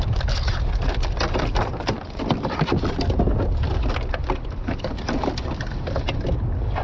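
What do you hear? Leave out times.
Wind rumbling on the microphone, with irregular clicks and scrapes from a blue swimmer crab and a drop net being handled on a kayak.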